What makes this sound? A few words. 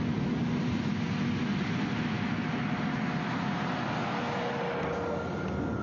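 heavy machinery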